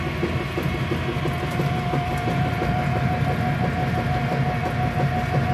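Kenmore top-load washing machine agitating, its motor and transmission running with a low hum and a fast rattle, and a steady whine that comes in about two seconds in. It is an ugly-sounding, abnormal washer noise.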